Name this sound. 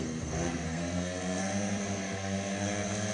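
motorcycle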